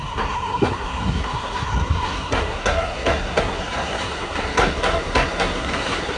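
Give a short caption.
Kawasaki R188 subway train accelerating out of an elevated station.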